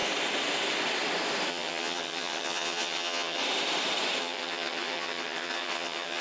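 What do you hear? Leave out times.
Dash 8 Q400's two Pratt & Whitney Canada PW150A turboprop engines idling on the ground with the propellers turning: a steady hiss of engine and propeller noise with a thin high whine over it.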